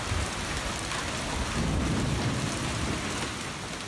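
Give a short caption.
Hail and rain coming down hard in a steady dense patter on the lawn, brick patio and porch, with scattered sharper ticks of pellets striking.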